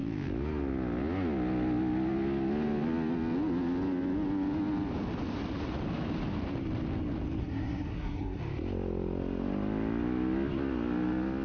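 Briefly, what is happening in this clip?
Motocross dirt bike engine revving hard and backing off again and again as it accelerates, shifts and rolls off the throttle, rising and falling in pitch throughout.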